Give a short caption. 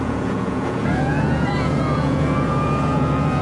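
Several emergency vehicle sirens wailing at once, their pitches sweeping up and down and overlapping, over the steady low running of a heavy engine.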